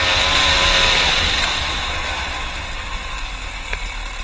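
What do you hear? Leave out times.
Beta 300RR two-stroke dirt bike engine running under load as the bike climbs a rocky trail, with heavy low wind rumble on the helmet-mounted microphone.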